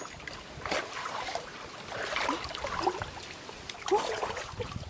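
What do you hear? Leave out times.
Shallow stream water splashing and sloshing as a person wades and handles a mesh fish-trap net in it, with irregular gurgles and trickling.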